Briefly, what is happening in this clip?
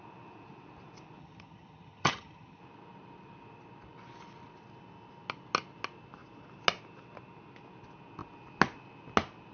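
Plastic DVD keep case being handled: a series of sharp clicks and snaps as the case is opened, the disc is pulled off its hub and the case is shut.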